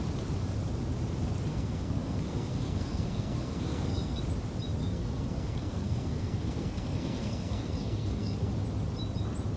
Plas Bodfa, Ynys Mon, Cymru - Sounds from Plas Bodfa garden.
Three recordings taken at Plas Bodfa. The first two are recorded in the front garden and are of birds and the wind in the bushes, the sea ( and possibly traffic ) in the backround; the third is recorded in the kitchen garden.
Tascam DR 05X, edited in Audacity.